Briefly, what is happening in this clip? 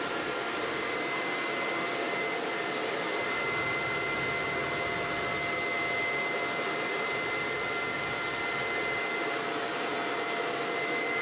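Steady turbine whine and rushing noise of a Lockheed L-188 Electra heard in its cockpit.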